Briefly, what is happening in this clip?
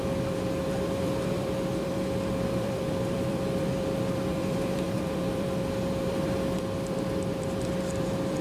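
Embraer 190's GE CF34-10E turbofan engines heard from inside the cabin, running at a steady idle: a constant whine over a low hum with no change in pitch.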